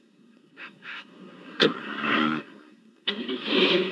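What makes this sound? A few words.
car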